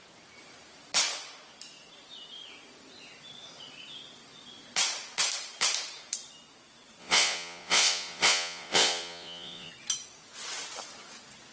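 Airsoft gun firing single shots, each a sharp crack: one about a second in, then a quick run of three, then four more about two a second, with a few much fainter ticks between them.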